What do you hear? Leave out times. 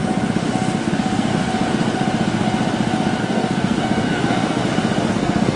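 Level-crossing warning bell ringing steadily while a Sotetsu electric commuter train runs over the crossing.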